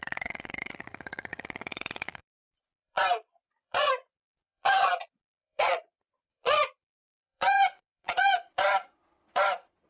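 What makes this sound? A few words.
waterfowl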